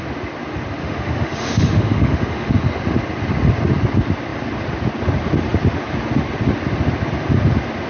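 City street background noise: a low, uneven rumble, with a short hiss about two seconds in.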